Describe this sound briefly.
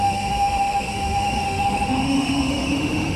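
Siemens C651 metro train with GTO-VVVF inverter drive pulling away from an underground platform.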